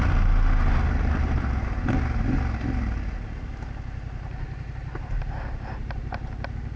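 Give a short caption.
Yamaha Ténéré 700's parallel-twin engine running under way on a gravel lane, its pitch stepping up and down.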